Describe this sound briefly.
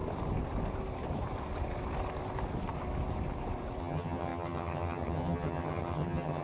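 Wind buffeting the microphone over the rumble and crunch of an e-bike's tyres rolling on a gravel cycle path, with a faint steady whine.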